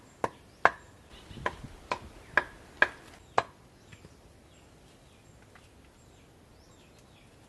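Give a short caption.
Machete (bolo) chopping into wood.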